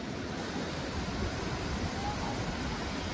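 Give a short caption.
Waterfall in flood, with muddy water pouring over a broad rock ledge: a steady, heavy rush of falling water.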